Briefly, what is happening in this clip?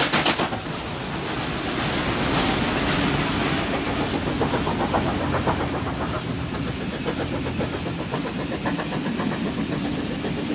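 A 38 class streamlined steam locomotive and its train of carriages passing below.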